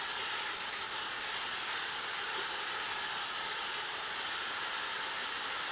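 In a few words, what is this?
leaf blower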